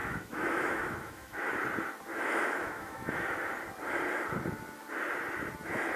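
A hiker's heavy breathing right at a head-mounted microphone, a rhythmic rasp of breaths in and out about once a second.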